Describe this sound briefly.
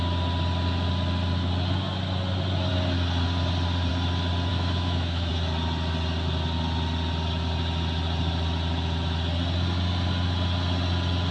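Hitachi crawler excavator's diesel engine running steadily under load while it works its way off a lowbed trailer, the engine note shifting slightly as the controls are worked. Thin whining tones come and go over it.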